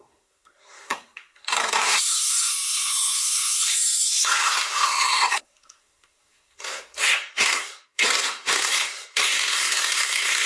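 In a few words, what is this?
drill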